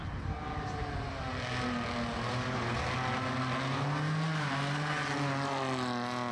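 Small hatchback competition car's engine revving hard through a slalom course, its pitch climbing and dropping several times as the driver accelerates and lifts between the cones.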